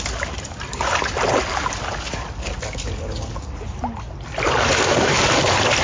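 Dogs wading and splashing in shallow lake water, with light sloshing and trickling, and a louder rush of noise about four seconds in.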